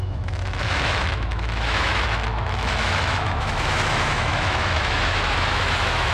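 Ground pyrotechnics, spark fountains and flame jets, hissing loudly from about half a second in, over a steady low rumble.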